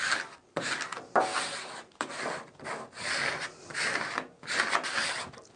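Plastic squeegee dragged in repeated strokes over wet transfer tape and vinyl lettering on a magnet sheet. Each stroke is a rubbing scrape a little under a second long, pressing the water out from under the vinyl.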